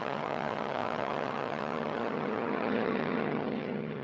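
Propeller aircraft engines droning steadily, with a steadier engine tone coming up about halfway through.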